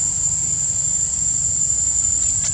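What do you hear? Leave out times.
Steady, unbroken high-pitched drone of insects in tropical forest, holding one level throughout.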